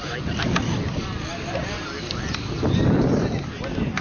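Wind rumbling on the microphone at an outdoor football pitch, heaviest about three seconds in, with faint distant voices of players and spectators.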